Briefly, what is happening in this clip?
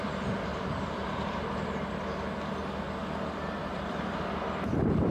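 Steady low engine hum, a ship's engine running across the harbour.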